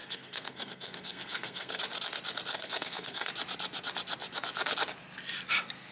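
A stone burin scraping a groove into bone in rapid, repeated strokes, a dry rasping that stops about five seconds in, followed by a few fainter scrapes.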